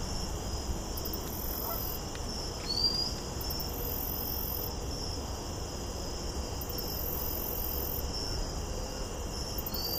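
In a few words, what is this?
squeak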